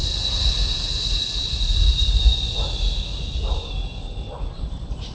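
A slow, long exhale, heard as a low rumble of breath on the microphone. Behind it an insect's steady high drone runs and fades out about three and a half seconds in.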